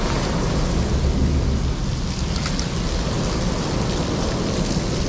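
Steady rushing of heavy rain with wind buffeting the microphone, a deep rumble underneath.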